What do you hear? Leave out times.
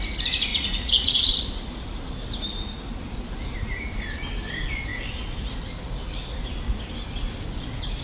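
Small woodland birds chirping and calling, many short, varied notes overlapping, over a low background rumble.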